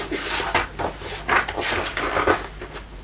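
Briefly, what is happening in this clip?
Paper rustling as a book's pages are turned and handled, in a run of irregular short rustles.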